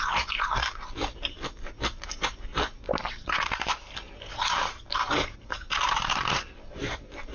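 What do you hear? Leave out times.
Close-miked crunching and chewing of moulded coloured ice, with sharp bites and crunches coming irregularly and in louder clusters.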